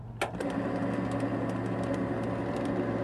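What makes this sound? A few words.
lathe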